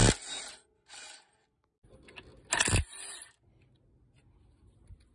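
Cordless impact wrench running in three short bursts, loosening the alternator mounting bolts; its pitch falls as the first and last bursts wind down.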